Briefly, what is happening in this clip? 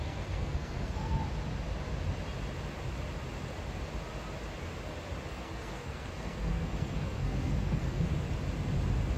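Heavy rain pouring steadily.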